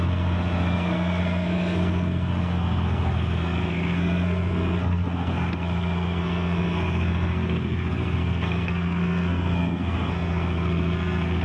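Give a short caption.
Boat engine running steadily at an even speed, a constant low drone with no change in pitch.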